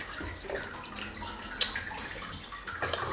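Eating sounds at a table: chopsticks clicking against bowls, one sharp click about halfway through, with wet chewing, and slurping from a soup bowl near the end.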